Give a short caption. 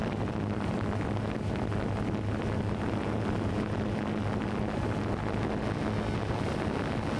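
Multirotor drone's propellers and motors humming steadily as heard from its own onboard camera, with wind rush on the microphone.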